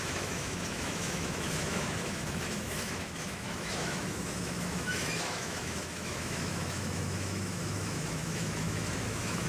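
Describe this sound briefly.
Mercedes-Benz OF-1722M bus's OM-924 LA four-cylinder inline turbodiesel running under way, heard from inside the Apache Vip II coach body. The engine note rises and drops several times over a steady haze of road noise.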